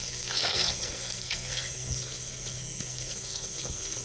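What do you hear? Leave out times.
Sparse light knocks and rustles as thin wooden sticks are laid and shifted over dry leaf litter, with a faint steady low hum underneath.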